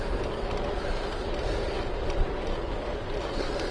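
Steady wind rush with a low rumble on the microphone of a bicycle ridden at about 15 mph on a windy day.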